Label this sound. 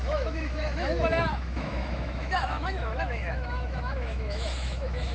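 truck engine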